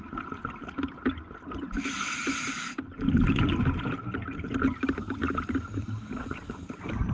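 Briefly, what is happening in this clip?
Scuba diver breathing through a regulator underwater.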